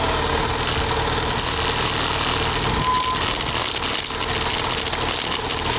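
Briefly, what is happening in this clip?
Motorcycle engine running steadily at low revs while the bike creeps over loose, rocky dirt, with crackling noise over it.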